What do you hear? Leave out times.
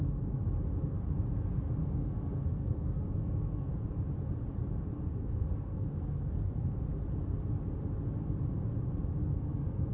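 A car's road noise heard from inside the cabin while driving.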